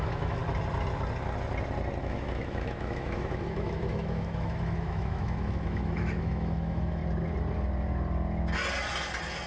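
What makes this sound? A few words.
car engine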